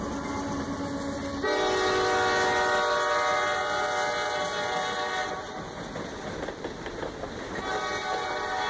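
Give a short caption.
Freight locomotive's air horn sounding over the steady low rumble of an approaching train.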